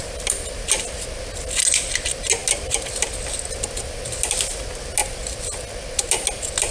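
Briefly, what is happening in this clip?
Socket ratchet clicking in short, irregular runs of ticks as a glow plug is run down into the cylinder head.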